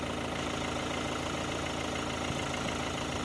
Sound effects > Vehicles
bluehdi idle2
2022 Peugeot 1.5 BlueHDI diesel engine idling (cold). Recorded near the right wheel arch. Recorded with my phone using Dolby On